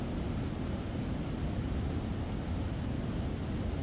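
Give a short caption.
Water falling from the Cleveland Dam into the rocky canyon pool below: a steady, deep rush that never lets up.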